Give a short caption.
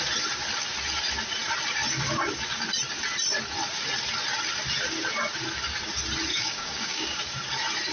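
Chopped vegetables frying in oil in a metal kadai with a steady sizzle, while a metal spatula stirs and turns them, scraping and clinking against the pan at irregular moments.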